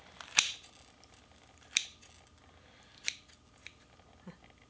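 Kitchen scissors snipping through braised kimchi and pork-belly rolls in the pot: three sharp cuts about a second and a half apart, then two lighter clicks.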